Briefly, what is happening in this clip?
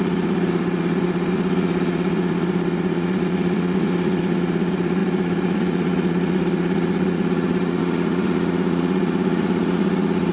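Outrigger boat's engine running steadily at an unchanging pitch while underway, over a hiss of water and spray.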